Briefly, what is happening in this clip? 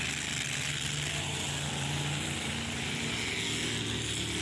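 Several enduro race trucks' engines running at speed together, the pitch rising and falling as trucks go by.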